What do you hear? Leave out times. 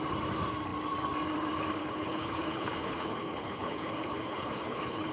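Sur-Ron X electric dirt bike's motor and drivetrain whining under way.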